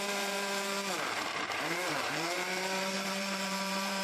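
Absons Super Blender with a 350 W motor running at speed, blending browned onions and yogurt into a paste. A steady high motor whine whose pitch sags and recovers twice, about a second in, then holds steady.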